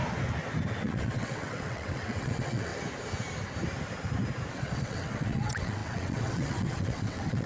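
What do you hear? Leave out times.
Small moped engine running as it tows a two-wheeled cargo trailer along the road, mixed with road traffic noise and an irregular low rumble.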